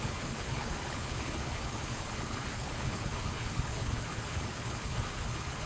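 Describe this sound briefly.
LEGO Technic RC off-roader driven by two Power Functions L-motors, its motors and plastic gear train whirring steadily with a low rumble as it rolls over concrete, heard up close from on board.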